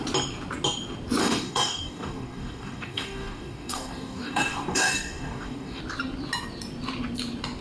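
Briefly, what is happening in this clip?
Metal spoon clinking against a ceramic plate and a glass bowl in scattered clusters of sharp taps, with soft chewing in the quieter stretches between.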